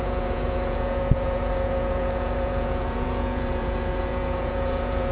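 John Deere tractor and air seeder running steadily at a field stop, a constant hum with several fixed tones over a low drone. A single sharp click sounds about one and a half seconds in.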